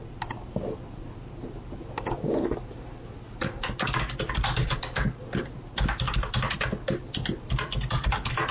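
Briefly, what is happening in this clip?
Typing on a computer keyboard: a few separate key clicks.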